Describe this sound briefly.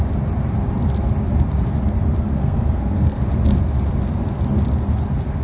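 Steady engine and tyre rumble heard from inside a moving V/Line Speedlink road coach cruising along at speed.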